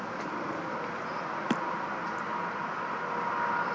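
Steady background hum and hiss with a faint high tone, and one brief click about one and a half seconds in.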